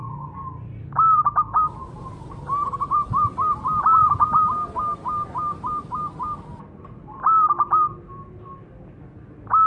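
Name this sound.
zebra dove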